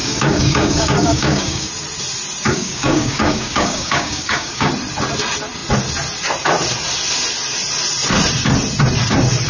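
A hammer striking repeatedly in uneven runs of blows, about twenty in all, over a steady hiss.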